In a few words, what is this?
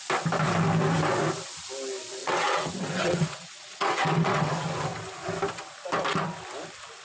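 stirring pot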